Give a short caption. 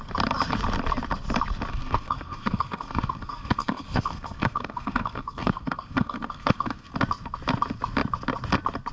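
A pony's hooves clip-clopping in a continuous run of hoofbeats as she is ridden.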